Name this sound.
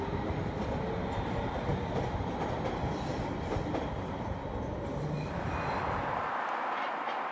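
train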